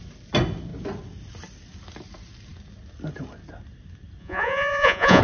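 Frying a beetroot-and-onion egg tortilla in an oiled pan: a sharp knock about half a second in, then quiet sizzling. Near the end a voice gives a rising whoop, and a loud burst of sizzling follows as the flipped tortilla goes back into the hot pan.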